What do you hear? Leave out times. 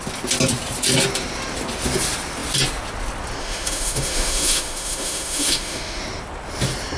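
Thin sheet-metal stovepipe sections and an adjustable elbow being handled and fitted together, giving irregular clicks, knocks and scrapes of light metal.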